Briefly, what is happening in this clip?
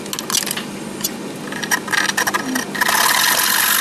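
Hand saw cutting through a 1x2 wooden board clamped in a bench vise, in three spells of sawing, with short clicks and knocks between them.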